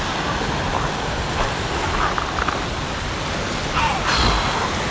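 Small waves washing on a pebble shore, with wind buffeting the microphone: a steady hiss over a fluttering low rumble.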